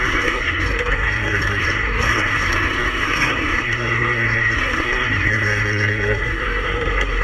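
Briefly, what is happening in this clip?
KTM 990 Adventure R's V-twin engine running as the bike is ridden, its pitch stepping up and down with the throttle, over a steady rush of wind and riding noise with some rattling.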